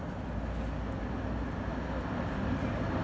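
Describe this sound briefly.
City street traffic.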